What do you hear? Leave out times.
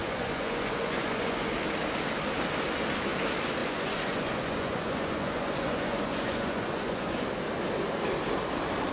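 LEGO train hauling a long string of loaded flatcars over plastic LEGO track: a steady clatter and hiss of many plastic wheels rolling, with a faint high motor whine.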